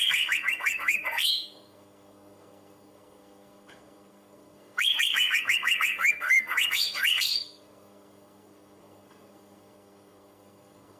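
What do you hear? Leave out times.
Female Asian fairy-bluebird calling.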